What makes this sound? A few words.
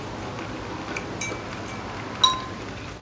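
fork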